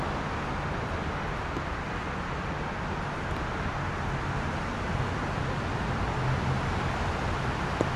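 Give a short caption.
Steady wash of city traffic on rain-wet roads, tyre hiss and engine noise blended, with no single vehicle standing out.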